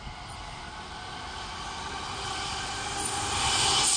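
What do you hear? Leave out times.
Tokyo Metro 13000 series electric train passing close by at speed.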